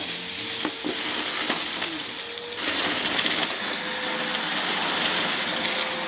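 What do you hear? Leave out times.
Upright vacuum cleaner running with its motor whining steadily while it sucks up a pile of crushed debris, the pieces rattling and crunching as they go up the nozzle.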